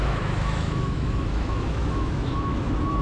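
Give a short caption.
City street traffic heard from a bicycle: a steady low road rumble with several vehicles passing by.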